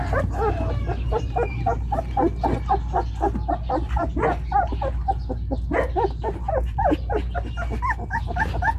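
A litter of 18-day-old German Shepherd x Belgian Shepherd puppies crying: short high-pitched calls in a rapid, unbroken string, several a second, from more than one pup.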